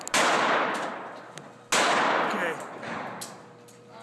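Two revolver shots about a second and a half apart, each followed by a long echoing decay in the enclosed space of an indoor shooting range.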